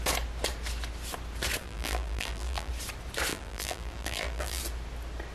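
Tarot cards being shuffled by hand: a string of crisp, irregular card flicks, a few each second, that stop shortly before the end.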